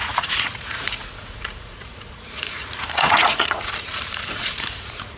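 A picture book's page being turned by hand: a short paper swish about three seconds in, with faint paper handling sounds around it.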